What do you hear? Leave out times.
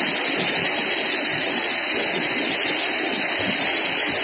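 Creek water rushing and tumbling over rocks, a steady, even rush.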